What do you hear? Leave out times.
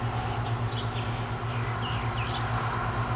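Outdoor ambience: many short, high bird chirps over a steady low hum.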